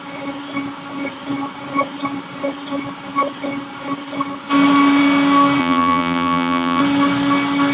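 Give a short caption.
Onefinity CNC router's spindle running with a steady high whine as its bit carves a relief into a cedar board, with light ticking from the cut.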